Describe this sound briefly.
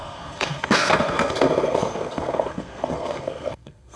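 Skateboard wheels rolling on concrete, with several sharp clacks and board impacts.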